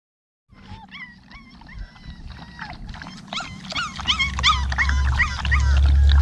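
Standard Schnauzer puppies whining and yipping, many short high-pitched cries overlapping and growing louder, starting about half a second in. A low rumble builds underneath from about three and a half seconds in.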